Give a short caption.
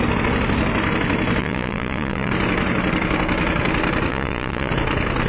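Garden pulling tractor's engine running hard at full throttle under the load of a tractor pull.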